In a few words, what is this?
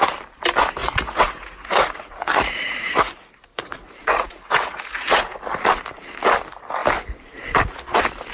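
footsteps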